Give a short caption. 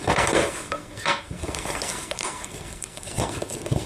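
Plastic shrink wrap crinkling and tearing as it is peeled off a Blu-ray case, in irregular crackles that come and go.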